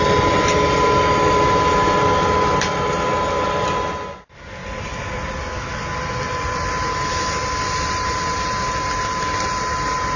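Charcoal grill with a steady fan-like whir and a thin whine, and a few light metal clicks. After a break about four and a half seconds in, skewered chicken pieces sizzle on the hot grill grate, the hiss growing brighter from about six and a half seconds in.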